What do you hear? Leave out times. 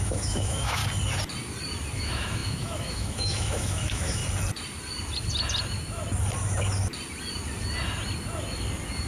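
Steady outdoor background noise with a low hum, and faint, scattered bird chirps.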